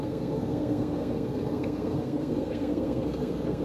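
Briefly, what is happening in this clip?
Kettle heating water to the boil, a steady noise.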